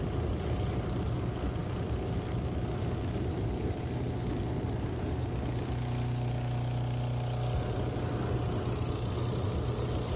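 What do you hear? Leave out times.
Hot-air balloon propane burner firing a long continuous blast into the envelope, a steady loud rushing roar.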